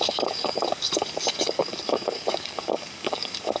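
Small 1/10-scale RC rock crawler creeping over rock, its tyres and chassis making quiet, irregular little crunches and clicks on the stone, several a second.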